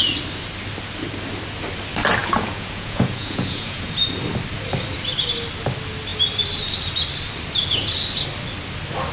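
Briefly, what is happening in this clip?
Small birds chirping and twittering throughout. About five short, sharp knocks and plops are spread across it.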